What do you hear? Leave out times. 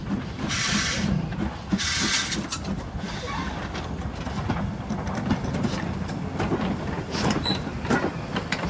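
Ivatt Class 2 2-6-2T steam tank locomotive no. 41298 and a brake van rolling slowly past over a steady low rumble.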